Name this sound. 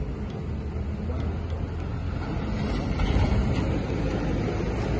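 lorry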